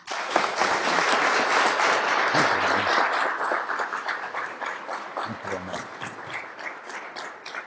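Audience applauding: clapping swells up within the first second, is loudest over the next couple of seconds, then gradually thins out and dies away near the end.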